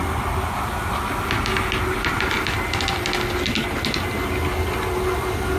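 HO-scale brass Overland Models Union Pacific gas turbine locomotive with tender and caboose running past with a light, faint steady whir. About one and a half seconds in, a quick, uneven run of a dozen or so sharp clicks from the wheels on the track lasts until about four seconds in.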